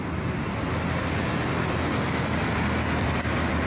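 Steady rumble of road traffic, with a couple of faint, short, high squeaks. The sound cuts out for an instant at the start.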